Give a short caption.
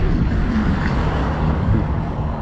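Wind rushing over a GoPro's microphone as a mountain bike rolls along.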